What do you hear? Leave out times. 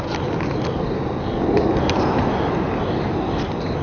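Outdoor street ambience: a steady low rush of background noise.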